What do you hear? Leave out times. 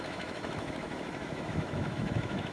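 Kubota RT120 single-cylinder diesel engine of a two-wheel walking tractor running steadily as the tractor works through a flooded rice paddy.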